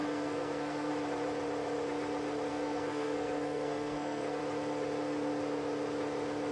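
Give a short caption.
Williams FW08 Formula 1 car's Cosworth DFV V8 engine running, its throttle blipped up and down.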